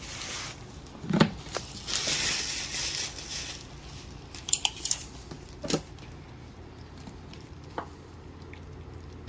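Bubble wrap crinkling and rustling under handling while a tape measure is pulled out along a doll, in two stretches near the start and about one and a half to three and a half seconds in, with a few sharp clicks and taps scattered through.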